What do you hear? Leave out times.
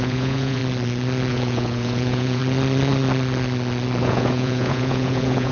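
Multirotor camera drone's motors and propellers humming at one pitch with evenly spaced overtones.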